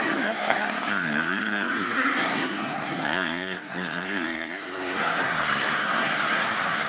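Two motocross bikes racing close together, engines revving up and down repeatedly as the riders work the throttle through the corners; one is a Husqvarna 125 cc two-stroke.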